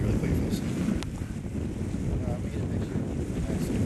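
Wind buffeting the camera microphone, a loud, steady low rumble, with a faint voice breaking through briefly a couple of times and a single sharp click about a second in.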